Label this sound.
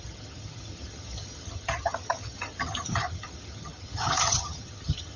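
Lego pieces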